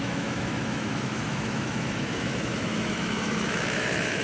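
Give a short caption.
Jacto K3000 coffee harvester running while harvesting.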